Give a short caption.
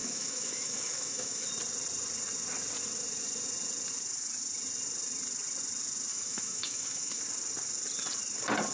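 Steady high chirring of crickets in the grass. Over it come short rustles of food packaging and clicks of utensils.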